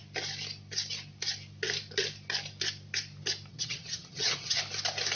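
Wire whisk beating thick cake batter of eggs, sugar, oil and freshly added flour in a plastic bowl: a run of quick scraping taps, about four a second, quickening near the end. A faint steady low hum runs underneath.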